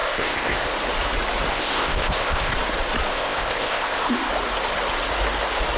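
Shallow, rocky creek rushing steadily over stones in a riffle, with a few brief sharp ticks about half a second in and around the middle.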